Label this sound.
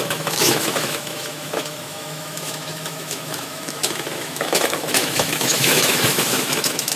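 plastic balls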